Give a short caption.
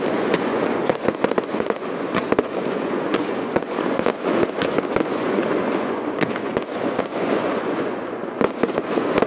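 Aerial fireworks bursting: quick clusters of sharp bangs and pops all the way through, over a constant noisy background.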